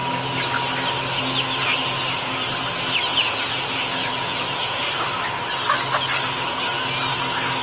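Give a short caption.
A large flock of chickens clucking and chirping together in a dense, continuous chatter of many short calls, with a steady hum underneath.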